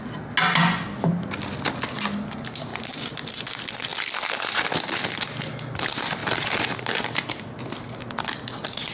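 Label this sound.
card pack wrapper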